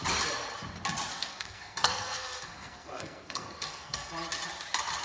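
Steel rapier and dagger blades striking together in quick, irregular clinks, several of them ringing briefly, as the blades meet and bind.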